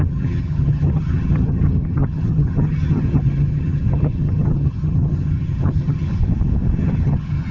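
Aircraft engines running: a steady, loud low rumble.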